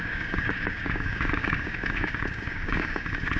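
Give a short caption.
Rattling and rumbling of a wheeled rig jolting fast over a rough dirt trail, with many small knocks, wind on the microphone and a steady high tone running underneath.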